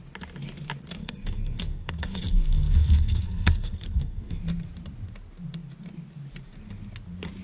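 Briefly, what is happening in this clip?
Screwdriver tightening the ground terminal screw on a duplex outlet held in the hand, with small irregular metal clicks and rattles from the screw, wire and outlet strap being handled.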